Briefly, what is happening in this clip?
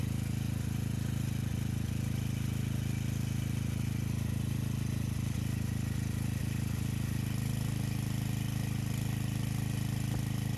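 Briggs and Stratton-engined 4.9 kVA portable generator running steadily while powering a fan heater.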